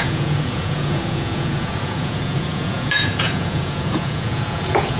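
A metal spoon clinking against a steel container as salt is spooned out for the curry: one bright ringing clink about three seconds in, a smaller one just after, and light taps at the start and near the end, over a low steady background.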